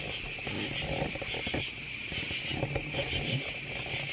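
Crickets chirping in a steady, high-pitched night chorus, with a few light knocks from the camera being handled.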